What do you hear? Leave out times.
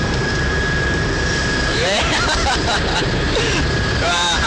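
Turbine engine and rotor of a tour helicopter running steadily, heard from inside the cabin: a steady high whine over loud low noise. Voices break in now and then.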